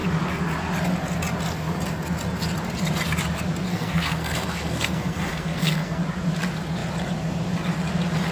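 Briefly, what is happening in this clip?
A steel trowel scraping and tapping wet concrete.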